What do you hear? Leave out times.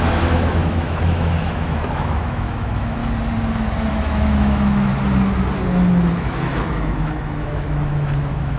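Road traffic: car and van engines running and tyres on the road alongside.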